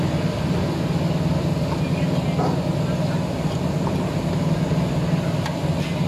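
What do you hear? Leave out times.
Steady low machine hum, with a few faint snips of scissors cutting wood ear mushrooms.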